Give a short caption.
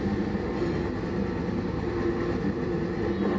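Deathcore band playing live, heard as a loud, dense, distorted wall of heavy guitars and drums that runs without a break.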